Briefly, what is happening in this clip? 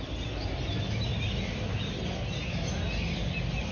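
Many caged small parrots, budgerigars and lovebirds, chirping and chattering together over a steady low background noise.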